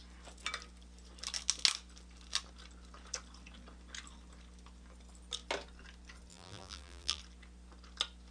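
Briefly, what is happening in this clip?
Close-up eating sounds: shrimp and crab shells being cracked and peeled by hand, with irregular sharp clicks and snaps, and chewing in between.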